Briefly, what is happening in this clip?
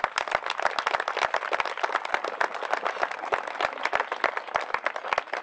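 Audience applauding: many hands clapping steadily.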